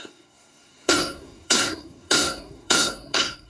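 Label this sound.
blacksmith hammer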